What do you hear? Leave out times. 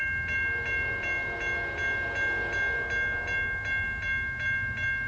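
Double-stack container cars rolling past with steady wheel and rail noise.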